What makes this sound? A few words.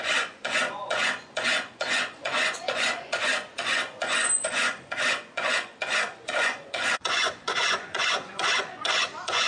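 file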